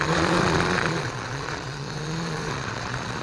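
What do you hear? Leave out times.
FPV drone's electric motors and propellers whining, their pitch rising and falling with the throttle, over a rush of wind on the onboard camera's microphone.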